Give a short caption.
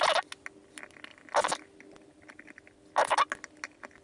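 Steel lock pick scraping and clicking against the pin stack inside a euro-profile cylinder lock while it is being picked, heard as irregular sharp clicks and short scrapes in clusters, sped up.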